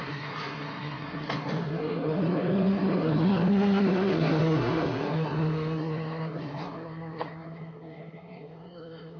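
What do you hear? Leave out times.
Road traffic passing, vehicles swelling and fading several times, with short horn toots.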